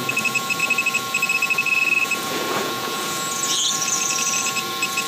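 Metal detecting pinpointer probe beeping in short pulses that quicken until they run almost into one tone as it closes on the buried metal target, twice over. There is a brief rustle of soil between the two runs.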